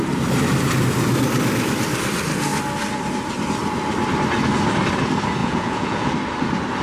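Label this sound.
diesel train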